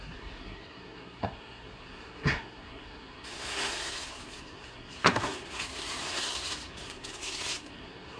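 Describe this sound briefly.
Opened foil trading-card pack wrappers and cards being handled on a table.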